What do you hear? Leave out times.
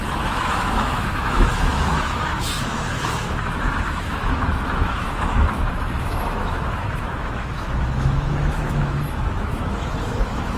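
Steady road traffic.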